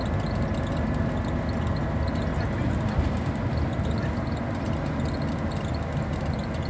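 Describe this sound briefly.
Engine and running noise of a Scania-chassis Enviro400 double-decker bus heard from inside the passenger saloon, a steady low drone.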